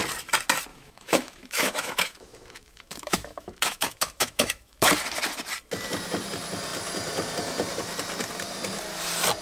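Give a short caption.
Hand work with wet cement mortar: scooping it from a plastic bucket and spreading and smoothing it with a wooden float, giving irregular scrapes, clicks and knocks.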